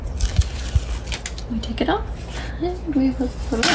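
Light clicks and taps of paper sticker sheets handled on a tabletop, then from about two seconds in a woman's voice humming without words, with one sharp click near the end.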